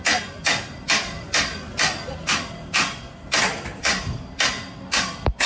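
Hammer blows struck in a steady rhythm, about two a second, each with a short ring after it.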